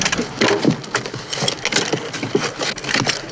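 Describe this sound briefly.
Long-handled hand tools striking and scraping dirt and brush.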